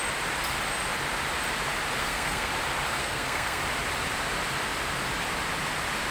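Heavy rain pouring steadily, an even hiss with no distinct thunder.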